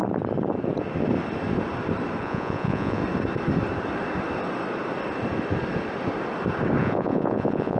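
Boeing 787-9 airliner's jet engines: a steady rush with a faint thin high whine, overlaid by an irregular rough crackle that grows louder about six and a half seconds in.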